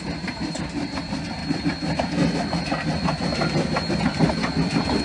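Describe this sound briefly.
D&RGW 315, a narrow-gauge class C-18 2-8-0 steam locomotive, running past on the rails, growing steadily louder as it comes close. There is a dense rapid clicking and rattling of running gear and rails, over a thin, steady high tone.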